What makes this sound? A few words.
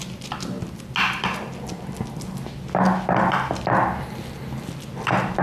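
spoon on dish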